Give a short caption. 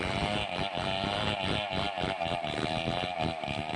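Two-stroke chainsaw running at full throttle, rip-cutting lengthwise along a squared log of madang wood to make planks.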